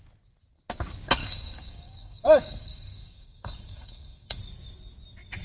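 A ploughman's short shouted call to his pair of bullocks, about two seconds in, the loudest sound here. Around it are scattered clicks and knocks from the bullocks' hooves and the wooden plough working the tilled soil, over a thin steady high tone.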